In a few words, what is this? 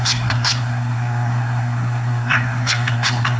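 cockatiel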